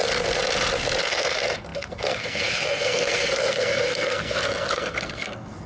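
Hard plastic wheels of a toy convertible rolling and scraping over concrete as the car is pushed by hand, in two pushes with a short pause about one and a half seconds in, stopping shortly before the end.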